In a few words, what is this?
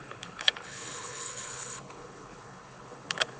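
ambient noise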